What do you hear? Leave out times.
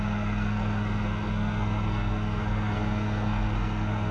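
Light aircraft's piston engine and propeller running steadily in flight, heard from inside the closed cockpit as a constant low hum that holds one pitch throughout.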